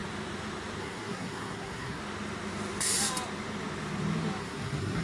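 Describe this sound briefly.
Cars idling and creeping along at walking pace, under the steady chatter of a crowd.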